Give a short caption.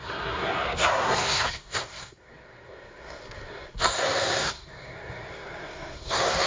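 A man blows hard into the sleeve of an Epsealon Fusion wetsuit jacket made of Yamamoto neoprene, lined outside and open-cell inside, to inflate it. The sound is several long, forceful rushes of breath with quieter breathing between them. He is testing how far the neoprene stretches and whether it holds air.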